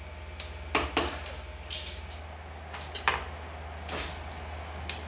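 Workshop room sound: a steady low hum with scattered light clicks and clinks of small tools and items handled at the work tables.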